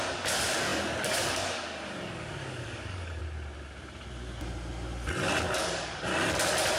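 Mercedes-AMG E63 S 4.0-litre twin-turbo V8 with a stage 2 tune and catless downpipes, revved hard, with sharp exhaust cracks and pops. The revs fall to a low steady run around the middle, then climb sharply again with more cracks from about five seconds in.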